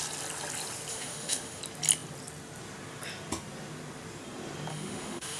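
Cooked toor dal water poured into a steel pot of cabbage and spices, the liquid splashing onto the vegetables, with a few light clicks.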